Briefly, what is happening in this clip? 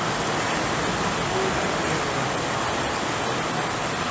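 Steady rain falling outdoors, an even hiss that holds level throughout.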